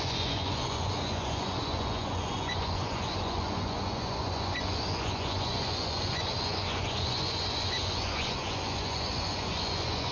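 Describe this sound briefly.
Small Syma toy quadcopter in flight, its motors and propellers whining with a pitch that rises and falls as the throttle changes.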